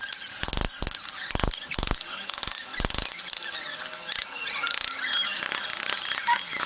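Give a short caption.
Wood chisel chopping into a teak block.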